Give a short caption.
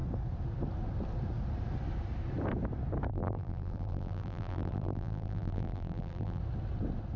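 Wind buffeting the microphone of a handlebar-mounted camera on a moving road bike, a steady rumble mixed with tyre and road noise and passing cars.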